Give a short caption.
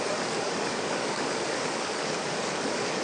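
River rapids: fast water rushing and splashing over rocks in a steady, unbroken rush.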